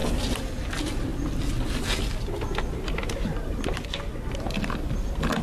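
Scattered light taps and clicks of gloved hands handling a wooden box, with a sharper knock near the end.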